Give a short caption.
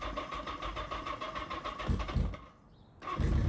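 1980 Kawasaki KZ750 LTD motorcycle engine cranked on the electric starter in a run of even pulses, a short pause.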